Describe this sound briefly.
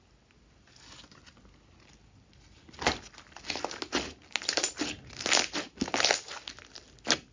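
Glossy slime squeezed, pressed and stretched by hand, giving off sticky clicks, crackles and pops in quick clusters.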